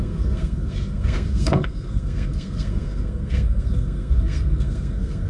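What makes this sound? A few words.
handling noise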